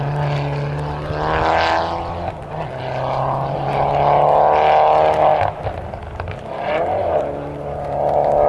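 Rally car engine at high revs, heard from a distance, accelerating along a gravel stage. Its pitch climbs and drops sharply several times as it shifts gears, loudest about four and a half seconds in.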